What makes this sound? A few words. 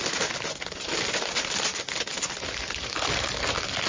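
plastic bag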